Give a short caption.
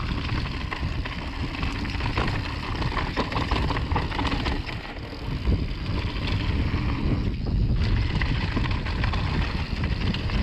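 Loud, steady wind noise on the microphone over mountain-bike tyres rolling fast on a packed dirt and gravel trail.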